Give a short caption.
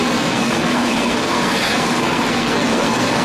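Loud, steady hiss with a constant low hum running under it: the noise floor of a very poor-quality, heavily amplified recording, with no voice on it.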